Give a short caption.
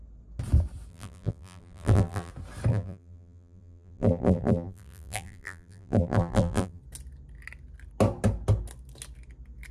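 Eggs being cracked into a glass measuring cup: several bursts of quick sharp knocks as shells are tapped on a hard edge and broken open.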